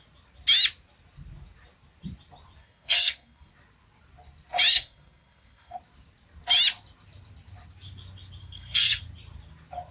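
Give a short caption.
Caged male purple-throated sunbird (kolibri ninja) giving its basic call.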